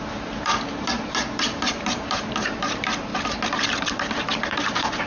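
Spoon beating raw eggs and chopped onion in a stainless steel bowl: a fast run of metal clinks and scrapes against the bowl, about four strokes a second, starting about half a second in.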